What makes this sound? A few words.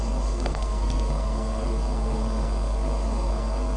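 electrical hum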